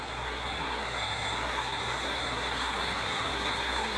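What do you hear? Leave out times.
Train running noise.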